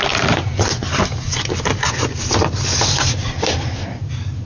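Paper inner sleeve rustling and crackling as an LP record is slid out of its cardboard jacket and handled, a quick run of sharp crackles and scrapes that dies down near the end.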